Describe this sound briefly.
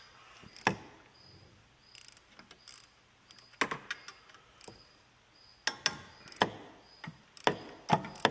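A hand socket ratchet turning bolts out in short runs of rapid clicks, with separate sharp knocks and clinks of the tool, socket and bolts being handled.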